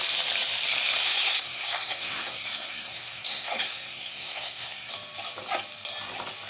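Coarse onion paste dropped into hot mustard oil in a kadai: a loud burst of sizzling for about a second and a half, then a quieter steady sizzle as a spatula stirs the onions and scrapes against the pan with a few sharp knocks.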